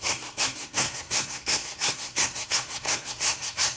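Coping saw cutting through a thin wooden branch, in steady back-and-forth strokes about three a second.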